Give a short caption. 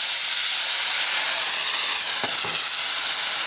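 Water poured into a hot roasting tin of vegetables in rendered lamb fat, sizzling loudly as it hits the hot metal and fat and flashes into steam.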